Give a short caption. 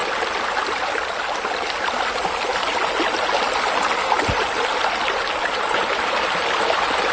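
Steady rush of water from a rock waterfall spilling into a pool.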